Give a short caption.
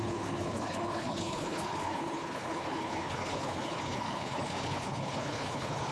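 A Class 59 diesel freight locomotive, a two-stroke EMD V16, roars through at speed, its engine note strongest as it draws level. A long train of box wagons follows, running loudly past.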